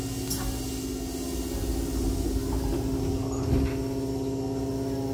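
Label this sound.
train door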